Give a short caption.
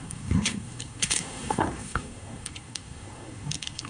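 Small clicks and taps of a screwdriver and a metal lock cylinder being handled, the screwdriver tip set into the screws at the back of the cylinder.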